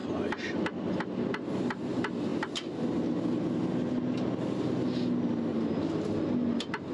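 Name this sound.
turn signal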